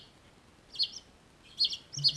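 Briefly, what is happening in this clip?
Finches chirping at a nest of fledglings.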